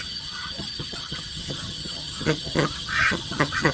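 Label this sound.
chicken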